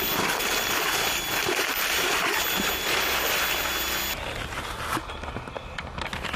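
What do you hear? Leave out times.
Dry leaf litter crunching and rustling underfoot and under hands, with rough scrapes and knocks.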